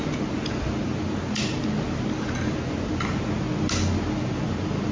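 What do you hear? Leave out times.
Small clicks and ticks of a screwdriver working against a plastic part: a few faint ones.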